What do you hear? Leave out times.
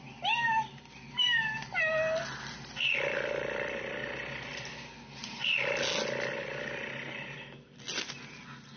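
A cat meowing over and over.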